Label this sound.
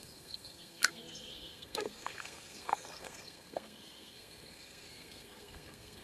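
fish splash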